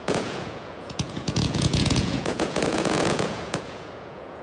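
Aerial fireworks: a sharp bang just after the start, then a rapid run of many cracks and pops as shells burst, thinning out near the end.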